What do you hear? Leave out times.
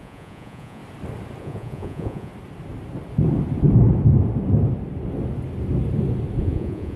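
Thunder over steady heavy rain.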